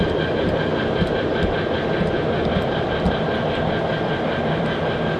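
Heavy diesel engine running steadily, a dense rumble with a steady high whine over it.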